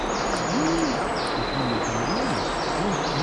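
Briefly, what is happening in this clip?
Steady rush of flowing river water, with a bird's low calls repeating irregularly, each a short rise and fall in pitch.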